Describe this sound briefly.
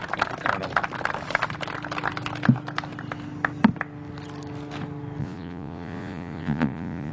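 A motor running with a steady hum.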